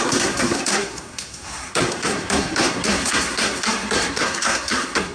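A screwdriver jabbing and knocking at the rusted-through front fender wheel arch of a 2001 Dodge Ram 2500. It makes a rapid series of sharp knocks, about three or four a second, with a short pause about one and a half seconds in, as the rotten metal breaks away.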